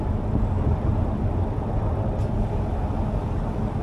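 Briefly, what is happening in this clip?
A car being driven, its engine and road noise making a steady low rumble.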